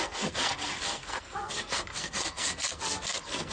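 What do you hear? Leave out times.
Hand pruning saw cutting through a live tree trunk, with quick, even back-and-forth strokes of the blade rasping through wood that is not very dry.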